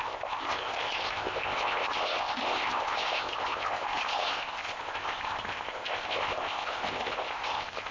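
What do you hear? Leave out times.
Small wind-driven waves lapping and splashing on a lake, a continuous wash of many small splashes.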